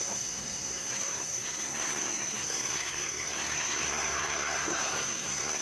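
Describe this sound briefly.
A steady high insect trill over a faint steady hum from an Align T-Rex 500 electric RC helicopter flying high overhead.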